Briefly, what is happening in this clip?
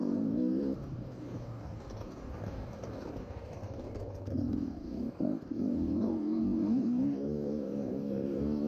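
KTM EXC 300 TPI two-stroke enduro engine with an FMF exhaust, revved up and shut off over and over: many short throttle blips and rising pulls.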